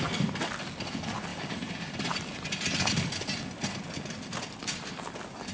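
Footsteps crunching and scraping on icy, grit-strewn snow, coming at an uneven pace.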